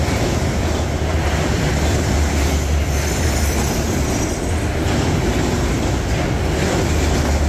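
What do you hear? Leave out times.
A freight train rolling past close by: a steady rumble of wheels on the rails with clickety-clack over the rail joints.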